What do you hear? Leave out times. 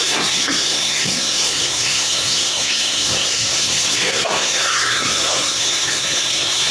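Chicken wings with garlic and onion simmering in their juices in an uncovered aluminium pan: a steady bubbling hiss with scattered pops and ticks.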